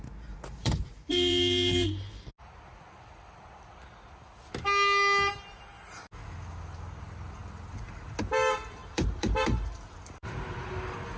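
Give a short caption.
Volkswagen car horns sounded in a series of separate clips: a click.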